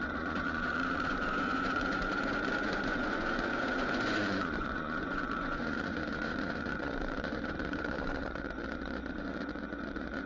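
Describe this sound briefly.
Small two-stroke moped and motorcycle engines running at road speed, heard on board, their pitch rising and falling several times with throttle and gear changes, over heavy wind rumble on the microphone.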